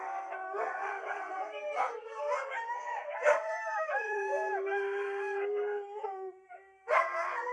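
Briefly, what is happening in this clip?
Two huskies howling together, their long wavering howls gliding up and down in pitch and overlapping.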